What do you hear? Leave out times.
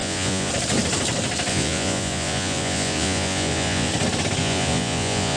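Motorcycle engine running under way on a rough dirt road, with a steady dense rumble.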